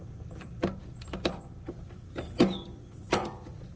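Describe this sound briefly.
A dog barking now and then over scattered clicks and knocks from hand work on the air-conditioning unit's wiring and panel. A steady low hum runs underneath.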